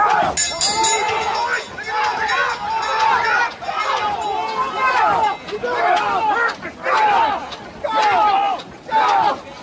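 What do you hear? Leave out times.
Crew of a 19th-century hand-pumper fire engine yelling and calling out together as they work the pump handles, over regular knocks of the pump strokes.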